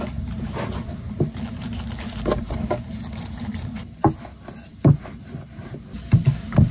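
Irregular knocks and taps over a low steady rumble, with a handful of louder knocks in the second half.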